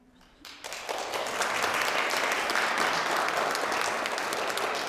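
Audience applauding, starting suddenly under a second in and quickly building to steady, full clapping.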